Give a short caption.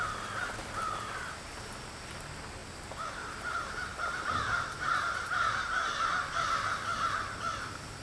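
Crows cawing faintly in runs of short harsh calls over a low steady hum.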